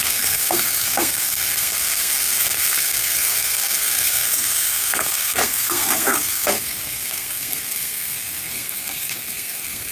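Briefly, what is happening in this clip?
Chopped onions and green chillies frying in oil in a steel kadhai.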